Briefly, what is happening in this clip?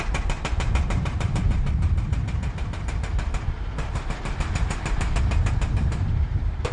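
A Volvo wheel loader's diesel engine working under load.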